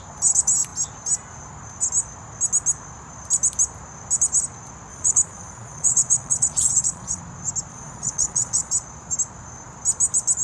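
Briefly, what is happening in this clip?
A steady high-pitched insect drone, with frequent short, sharp bird chip notes, some single and some in quick runs.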